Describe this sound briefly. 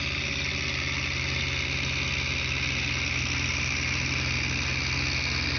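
Two diesel tractors, one a Belarus 510, running steadily under heavy load as they pull a loaded trolley in tandem, their exhaust blowing black smoke.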